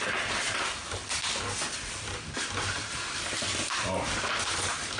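Gift-wrapping paper rustling and crinkling in a few short bursts as a present is unwrapped.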